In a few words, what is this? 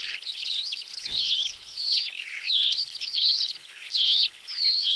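songbird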